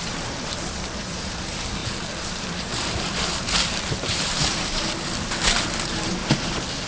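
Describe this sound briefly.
Gimbap being rolled by hand on a bamboo mat: soft rustles and light taps of gloved hands, mat and seaweed, over a steady crackling hiss in the background.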